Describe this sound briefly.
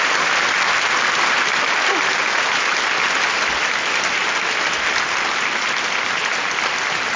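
Audience applauding.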